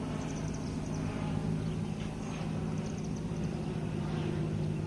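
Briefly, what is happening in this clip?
Cessna 172 Skyhawk passing overhead.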